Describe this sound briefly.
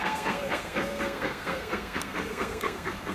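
Steam locomotive working hard as it pulls a train away.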